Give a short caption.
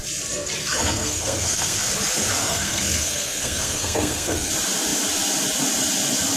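Kitchen tap running water into an enamelled cooking pot held in the sink.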